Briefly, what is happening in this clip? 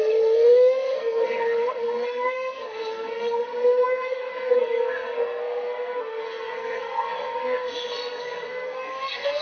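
2011 Formula One cars' 2.4-litre V8 engines running at high revs on track, a continuous high-pitched wail whose pitch slides down and back up a couple of times as the cars brake and accelerate.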